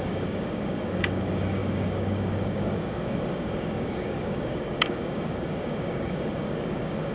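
Steady low rumble and hiss, with a low hum that fades out about two and a half seconds in, and two sharp clicks, one about a second in and one about four and a half seconds in.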